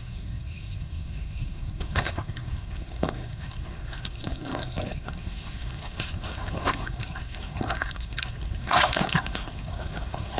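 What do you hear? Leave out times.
Wet slaps and thumps of freshly caught fish flopping and being handled in a basin, in a few sudden bursts with quiet between them.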